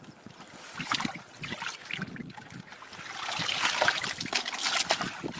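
Hands sloshing and scooping through shallow muddy water and mud, a run of wet splashes and crackles that grows louder in the second half.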